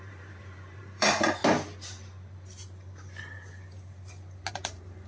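Two sharp metal clanks about one and a half seconds in as a pressure cooker's lid is handled and opened, followed by a few light metallic clicks near the end.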